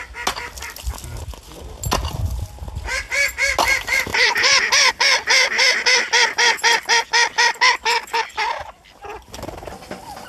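Domestic ducks quacking in a fast run of about five calls a second, starting about two and a half seconds in and stopping about a second before the end. A few faint quacks and three sharp knocks come first.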